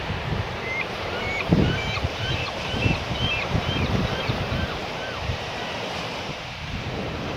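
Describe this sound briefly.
Small ocean waves washing and breaking over shoreline rocks, with wind buffeting the microphone.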